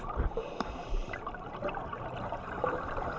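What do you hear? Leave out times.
Scuba regulator breathing recorded underwater.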